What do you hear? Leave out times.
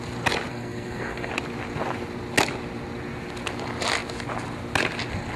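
Several sharp pops of a softball smacking into a catcher's mitt.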